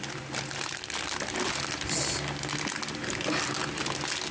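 Thin clear plastic packaging bag crinkling continuously as it is handled in the fingers.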